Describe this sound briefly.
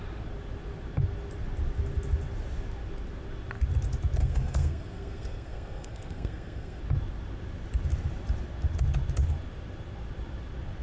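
Typing on a computer keyboard: irregular short runs of keystrokes with pauses between them.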